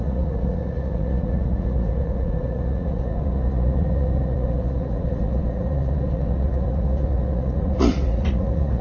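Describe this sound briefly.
Boat engine running steadily.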